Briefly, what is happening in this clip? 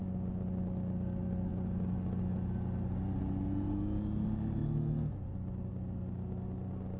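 Triumph Tiger 800 XCA's three-cylinder engine running while the bike is ridden, its pitch stepping up and down several times with throttle and gear changes.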